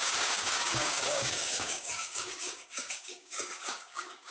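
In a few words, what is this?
plastic bag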